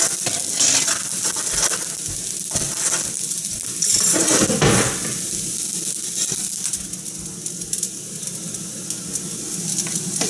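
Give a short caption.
A serving spoon scraping and knocking on a nonstick frying pan and bowls as fried rice is scooped out, in many short scrapes and taps.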